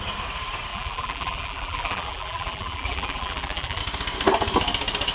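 Sawmill machinery running: an engine going steadily with a fast rattle, and a couple of louder knocks about four seconds in.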